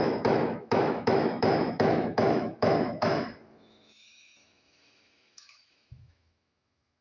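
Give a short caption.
Hammer striking a steel chisel into a plastered masonry wall to cut a recess for a flush-mounted electrical box.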